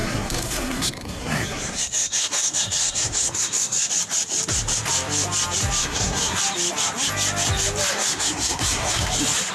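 Hand-sanding a motorcycle under-fender with P100 sandpaper: quick, even back-and-forth rubbing strokes, about five a second, starting about two seconds in.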